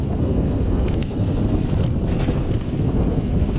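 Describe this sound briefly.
Wind buffeting a GoPro microphone as a Kona Honzo ST hardtail mountain bike rides dirt singletrack, with scattered clicks and rattles from the bike over the trail.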